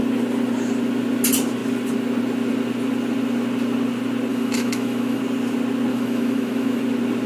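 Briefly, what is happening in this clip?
Steady low machine hum, with a few short sharp clicks over it.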